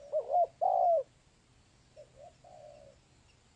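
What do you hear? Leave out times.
Spotted dove (tekukur) cooing.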